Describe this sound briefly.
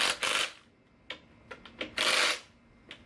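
A few small metal clicks and clinks as an ATV wheel is fitted back on its hub, over a steady faint hum.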